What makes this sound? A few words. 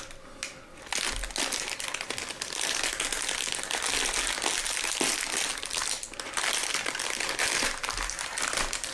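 snack wrapper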